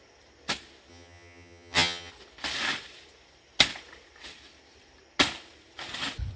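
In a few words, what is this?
chopping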